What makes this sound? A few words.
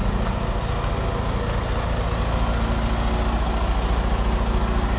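bus engine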